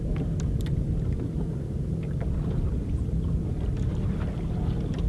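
Steady low hum of a bass boat's motor while it sits on open lake water, with light water lapping and faint ticks over it.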